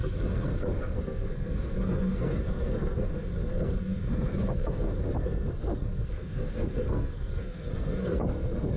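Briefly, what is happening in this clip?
Strong wind buffeting the microphone as a steady low rumble, with scattered irregular knocks.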